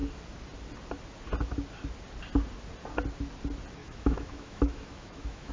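Footsteps on hard floors and stairs, an uneven tread of dull thuds about two a second.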